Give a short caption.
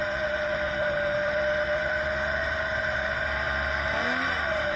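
Snowmobile engine heard from on board the sled, running at a steady speed.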